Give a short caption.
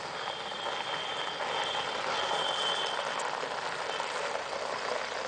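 Tata Safari Storme SUV's diesel engine running as it is driven in tight circles on loose dirt, with the steady noise of its tyres scrubbing over the gravel.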